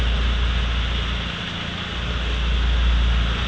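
Fishing boat's engine running with a steady hum, over a low, wavering rumble.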